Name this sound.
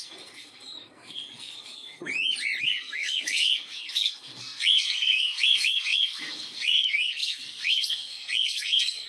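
lovebird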